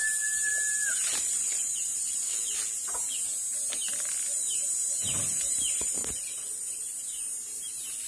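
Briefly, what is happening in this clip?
Outdoor ambience in dense tropical vegetation.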